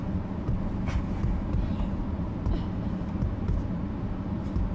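Steady low rumble inside a car's cabin, with scattered knocks and rustles from bumps against the seat and camera.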